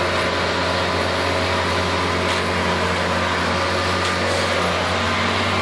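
Case skid-steer loader's diesel engine running steadily as the loader drives forward carrying a bucket of wet concrete.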